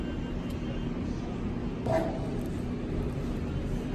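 Steady low background rumble of a restaurant dining room, with a faint constant hum, and one brief short sound about two seconds in.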